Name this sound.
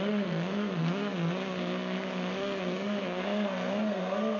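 diesel truck engine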